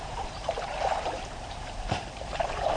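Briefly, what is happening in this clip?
Muddy pond water sloshing and splashing irregularly as several people wade and work through it by hand.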